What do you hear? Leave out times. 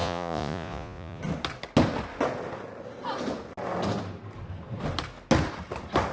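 Skateboard wheels rolling on a hard floor, with many sharp clacks and thuds of the board popping, hitting obstacles and landing.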